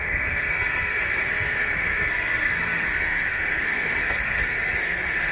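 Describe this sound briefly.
Tamiya 1/14-scale RC semi truck driving.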